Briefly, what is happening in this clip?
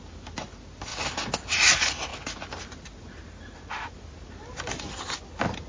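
Pages of a hardcover book being turned by hand: a series of short paper rustles and rubs.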